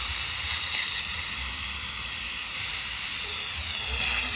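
CB radio receiver on 27.025 MHz giving steady static hiss, with a weak, distant transmission faint beneath the noise. Near the end a tone slides down in pitch through the static.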